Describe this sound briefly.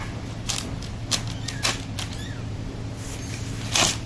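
Sheet of paper crinkling and rustling in short, irregular bursts as kittens pounce on it and paw it, over a steady low hum.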